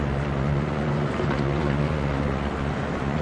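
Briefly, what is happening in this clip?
A 21 m survey boat's engine running at speed, a steady low drone, over a rushing hiss of wind and churning water.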